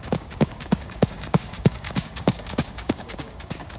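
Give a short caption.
A ridden horse's hoofbeats on arena sand and gravel footing.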